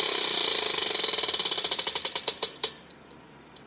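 Prize wheel spinning, its flapper ticking against the rim pegs: very rapid clicks at first that slow and spread out until the wheel stops about three seconds in, with one last faint click near the end.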